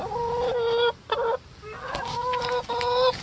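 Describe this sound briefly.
A chicken calling in several long, drawn-out squawks in a row, each held at a steady pitch, the first sliding up into it.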